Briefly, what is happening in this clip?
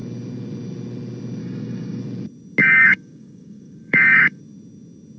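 A steady low hum and hiss on the radio feed.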